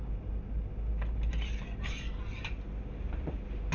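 Steel surgical instruments, a torque wrench and counter-torque handle, clinking against each other and the pedicle screw heads as they are lifted off and handled, with a few light metal clicks and a sharper knock near the end.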